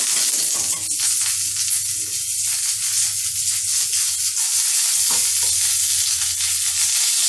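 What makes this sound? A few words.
frying chicken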